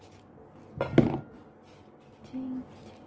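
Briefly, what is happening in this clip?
Wooden spatula stirring and pressing stiff cookie dough in a bowl: faint scraping and ticking.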